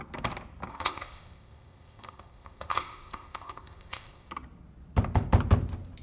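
Sharp plastic clicks and knocks as a flat-blade screwdriver pries at the clipped-in plastic armrest trim of a Toyota Land Cruiser 79 Series door. About five seconds in comes a louder cluster of knocks and dull thuds as the armrest is gripped and worked by hand.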